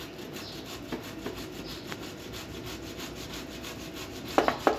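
Potato being grated on a metal box grater: quick, even strokes of the potato rubbing against the grating holes. A few louder knocks come near the end.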